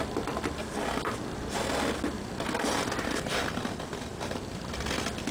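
Scattered crunches and rustles of feet and handling in dry, cold snow, then a loud whoosh right at the end as boiling water is flung from a pot into air below −10 °C and flashes into a snow cloud.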